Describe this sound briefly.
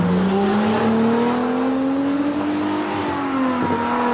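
Sports car engines accelerating hard past at close range.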